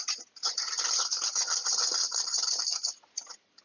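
Spinach being strained, with water pattering out of it in a crackly hiss full of small clicks that runs for about two and a half seconds and then stops.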